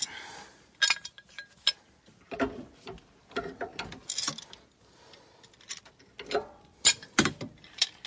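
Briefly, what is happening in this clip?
Pipe wrench and tongue-and-groove pliers clicking and scraping on metal as a threaded gas pipe is tightened into a pool heater's gas valve. Irregular sharp clicks and short rasps.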